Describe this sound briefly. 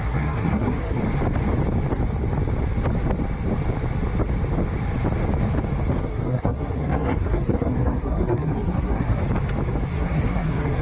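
Steady wind buffeting on a bicycle-mounted action camera's microphone while riding a road bike at about 22 mph, a constant low rumble with road noise under it.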